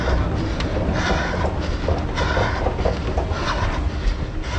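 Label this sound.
runner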